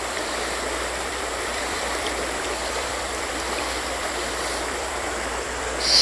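Small, shallow river running over stones: a steady rush of flowing water. A brief higher-pitched sound comes near the end.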